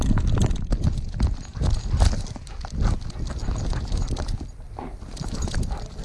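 A dog's paws thudding on dirt in a fast, uneven patter as it runs, heard close through a camera strapped to its harness, with clicks and rattles from the harness and mount.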